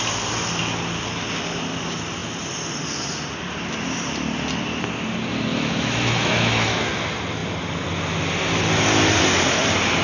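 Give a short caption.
Stick welder's arc crackling and hissing steadily as a bead is laid on a leaking motorcycle muffler.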